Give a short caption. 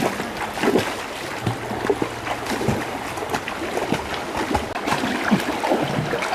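Water splashing and sloshing as people wade into a shallow, flowing river, over the river's steady rush.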